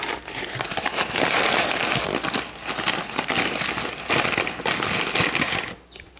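Brown paper crumpled and rubbed in the hands close to the microphone: a dense, steady crinkling and crackling that eases off about five and a half seconds in.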